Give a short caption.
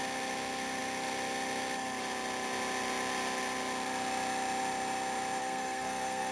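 Home-built iron-core axial flux pulse motor running steadily, a constant hum with several held tones.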